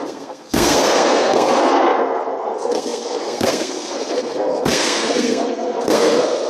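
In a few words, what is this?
escrima sticks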